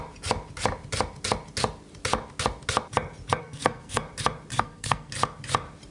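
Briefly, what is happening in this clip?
Kitchen knife thinly slicing white and red onions on a wooden cutting board.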